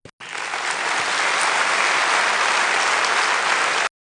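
Conference hall audience applauding, building up over the first second and then steady; it cuts off suddenly at the end.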